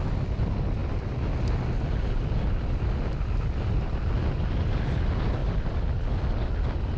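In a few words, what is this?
wind noise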